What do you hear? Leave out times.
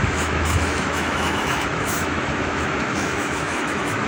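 Graphite pencil scratching on paper as outlines are gone over and darkened, over a steady background hiss.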